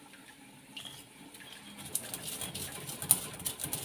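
Stone pestle grinding garlic cloves and salt in a stone mortar: irregular scraping and crunching with sharp stone-on-stone clicks, picking up about halfway through.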